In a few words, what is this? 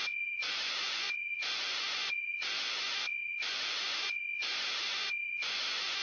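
static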